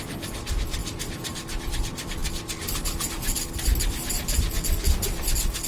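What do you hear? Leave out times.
Boat motor running with a low rumble and a steady hum, under a fast, continuous scratchy rasping.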